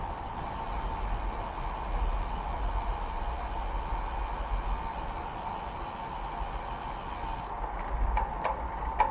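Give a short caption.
Wind rushing over the microphone and tyre noise from a road bike coasting downhill, with a steady mid-pitched whine throughout.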